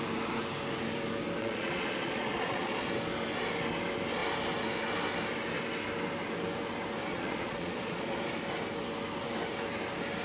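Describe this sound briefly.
Old vacuum cleaner's motor spinning up to speed.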